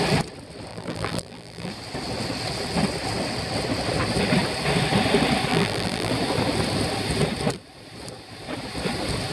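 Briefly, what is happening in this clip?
Wind rushing over the microphone of a camera on a bicycle racing at speed in a pack. The rush is a dense, steady noise that drops away sharply several times before building again.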